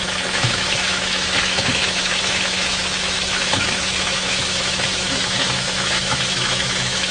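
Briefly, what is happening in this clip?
Chicken pieces deep-frying in a pan of hot oil.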